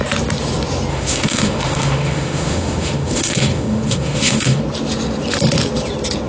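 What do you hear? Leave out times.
Tech Deck fingerboard clacking on a desk as it is flicked through tricks: irregular sharp plastic taps and clicks of the deck and wheels landing, some in quick clusters.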